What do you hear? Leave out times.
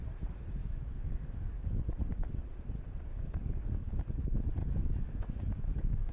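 Wind buffeting the microphone: a loud, gusting low rumble that swells and eases unevenly.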